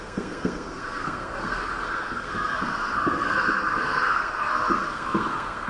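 Marker pen writing on a whiteboard in soft, irregular strokes and taps, under a louder harsh sound from about a second and a half to about four and a half seconds in.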